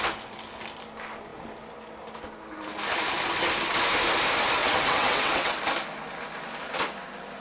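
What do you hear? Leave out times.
Bissell upright bagless vacuum cleaner running over a mat strewn with coins and plastic pieces, its steady motor whine broken by loud clattering rattles as pieces are sucked up.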